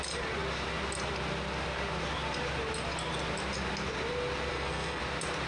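Small, sharp metallic clicks, about half a dozen spread irregularly, as a quarter-inch wrench works on the small square-headed bolts of a model engine, over a steady low hum.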